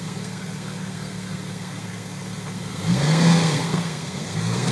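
Jeep Wrangler engine idling, then revving up briefly about three seconds in as it starts crawling over the rocks. It settles into a steady, slightly higher run near the end.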